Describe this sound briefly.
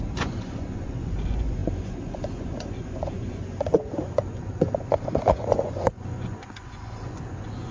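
Pickup truck running, heard from inside the cab.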